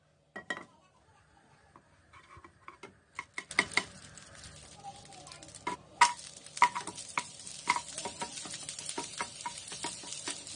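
Food frying in hot oil in a Tefal non-stick frying pan, stirred with a wooden spatula that knocks and scrapes the pan. A single knock comes about half a second in; the sizzle starts about three and a half seconds in and stays steady under repeated clicks and knocks.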